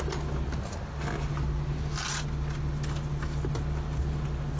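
2007 Ford Econovan's 1.8-litre petrol four-cylinder idling steadily, heard from inside the cab, under the rustling and scraping of the phone being moved around. There is one sharp knock near the end.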